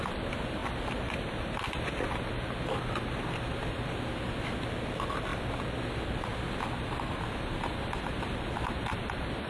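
Small sharp plastic clicks and taps from a handheld clamp meter's plastic case being handled, scattered irregularly, with a louder cluster about one and a half seconds in and again near the end, over a steady low hum.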